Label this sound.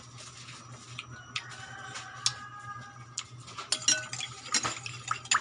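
cooking pan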